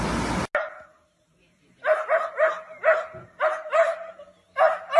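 A steady rush of noise that cuts off suddenly under a second in, then a small dog barking, quick evenly spaced yaps about three a second, in short runs with brief pauses.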